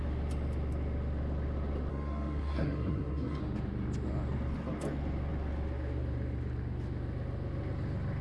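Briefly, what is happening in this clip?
Kubota L3010 compact diesel tractor engine running steadily.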